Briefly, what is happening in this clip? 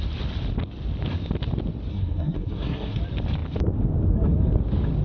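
Wind buffeting the microphone over water rushing and splashing along the hull of a small wooden lug-rigged sailboat under sail in a fresh breeze.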